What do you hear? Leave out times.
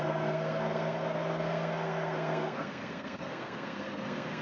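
GAZ-66 four-wheel-drive truck with a passenger body.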